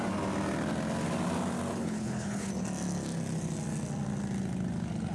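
Several bagger touring motorcycles racing through corners, their big twin-cylinder engines revving together, with pitch rising and falling as the riders ease off into the bends and accelerate out.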